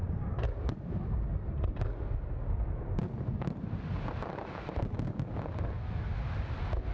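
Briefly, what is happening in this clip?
Aerial firework shells bursting in quick succession: sharp bangs over a continuous deep rumble of booms.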